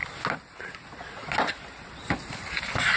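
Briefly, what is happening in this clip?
A heavy rubber-jacketed 30 amp RV power cord being hauled out by hand and dropped in coils, with irregular rustling and scraping and scattered small clicks and knocks.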